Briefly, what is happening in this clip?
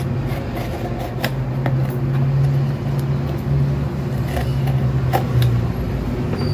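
A steady low hum throughout, with scattered short clicks and scratches of a utility knife cutting the packing tape on a small cardboard box.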